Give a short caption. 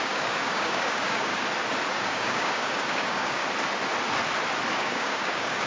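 Heavy rain falling together with muddy floodwater rushing down a dirt street, one steady, even hiss with no breaks.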